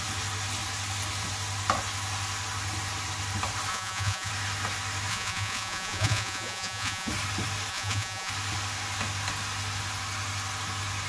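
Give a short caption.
Skinned chicken pieces frying in hot fat in a pan, a steady sizzle, with a few sharp clicks scattered through.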